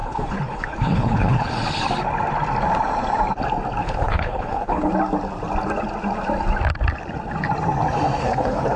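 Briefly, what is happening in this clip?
Scuba diver breathing through a regulator underwater.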